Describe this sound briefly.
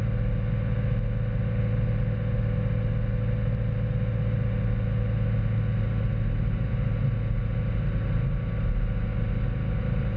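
Tow boat's engine running steadily at speed, a loud, even drone that holds the same pitch throughout.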